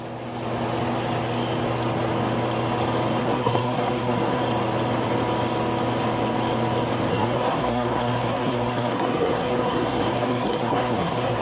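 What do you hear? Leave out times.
Large metal lathe running steadily while single-point threading a stainless steel pipe at 12 threads per inch: a steady machine hum with a high whine on top.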